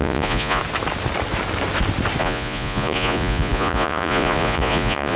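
Horses' hooves thudding and clattering irregularly as a group of mounted riders comes up at pace, over a steady hiss.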